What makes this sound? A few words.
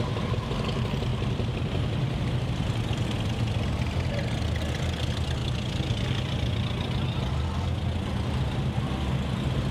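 car engine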